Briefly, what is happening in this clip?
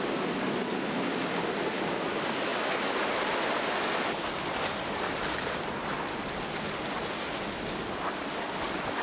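Waves and surf washing, with wind buffeting the microphone and the steady hum of motorboat engines running underneath.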